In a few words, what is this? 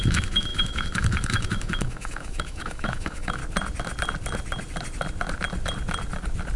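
whisk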